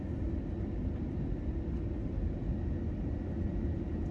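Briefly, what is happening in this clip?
Steady cabin noise of an Airbus A320neo on final approach: the rush of airflow and the engines, a dense low roar with a faint high whine over it, heard from inside the cabin.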